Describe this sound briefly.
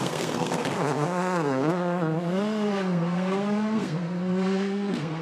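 Rally car engines at full throttle going by one after another, their pitch swinging up and down repeatedly.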